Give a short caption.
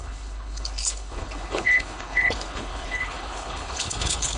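Keys jangling and clattering amid handling noise.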